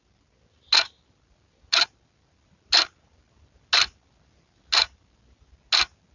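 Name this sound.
clock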